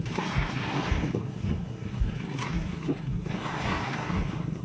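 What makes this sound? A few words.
boat engine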